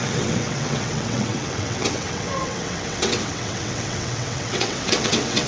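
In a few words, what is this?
tractor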